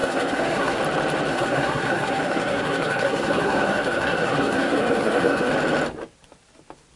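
Pfaff electric sewing machine stitching through layers of burlap, running at a steady speed for about six and a half seconds and then stopping abruptly.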